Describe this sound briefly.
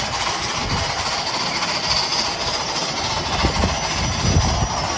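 Steam locomotive 473, a Durango & Silverton K-28 Mikado, standing in the roundhouse and hissing steam steadily.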